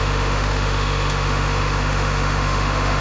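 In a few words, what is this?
tractor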